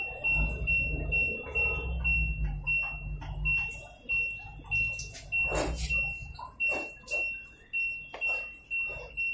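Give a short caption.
LG WF-T8019PR top-loading washing machine's control panel beeping: a fast, even run of short beeps at one high pitch while the delay-start button is held, each beep stepping the delay timer up an hour.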